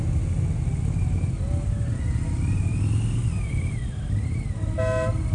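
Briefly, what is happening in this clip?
Harley-Davidson touring motorcycle's V-twin engine running with a steady low rumble at parade pace.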